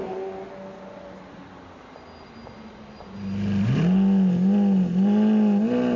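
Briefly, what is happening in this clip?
Lamborghini Aventador V12 engines. A car accelerates hard away, its pitch rising steeply.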